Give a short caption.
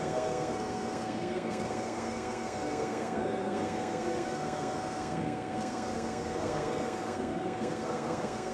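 Drive of the SI4000 sheet-metal inspection table running steadily as its measuring gantry travels across the sheet during a scan.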